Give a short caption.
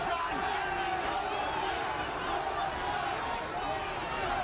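Large arena crowd cheering and shouting: a steady din of many voices at once.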